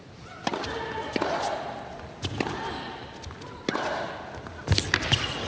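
Tennis ball bouncing on an indoor hard court and struck by rackets: a series of sharp knocks roughly a second apart, with a quicker cluster near the end.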